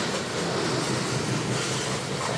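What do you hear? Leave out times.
Freight train cars rolling past on a curve: a steady rumble and clatter of steel wheels on the rails.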